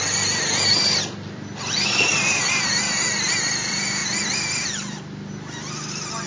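Electric drive motor and gearbox of an Axial SCX10 RC crawler whining under throttle as it drives through mud. The whine cuts out briefly about a second in and again about five seconds in, then climbs back in pitch each time the throttle is reapplied.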